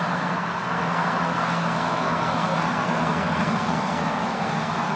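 Steady traffic noise from a nearby highway: an even hiss of tyres, with a vehicle's low engine hum growing a little stronger from about a second in and easing near the end.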